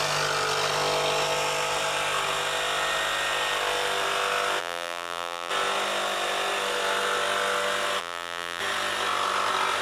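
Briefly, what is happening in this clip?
Makita XVJ01Z 18V brushless barrel-grip jigsaw cutting through plywood.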